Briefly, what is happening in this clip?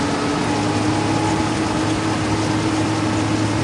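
Asphalt cold milling machine running and cutting along the curb: a loud, steady diesel drone over the grinding hiss of the cutting drum.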